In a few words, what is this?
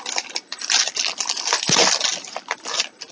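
packaging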